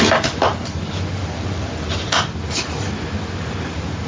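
Small plastic ink pad being handled and set down on a craft mat: a few soft knocks in the first second, then a single sharp click a little after two seconds in.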